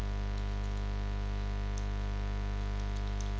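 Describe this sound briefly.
Steady electrical mains hum, with faint scattered clicks of keys being typed on a computer keyboard.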